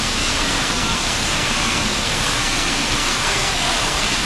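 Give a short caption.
Steady rushing noise with faint voices in the background.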